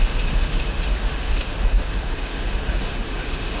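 Steady low rumble and hiss of wind on the camera microphone, over the wash of a shallow, riffling river.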